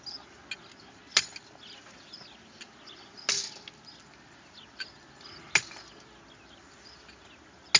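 Hammer blows on broken reinforced concrete, breaking it away from the steel rebar: four sharp single strikes about two seconds apart. The second blow is followed by a short crumbling rattle.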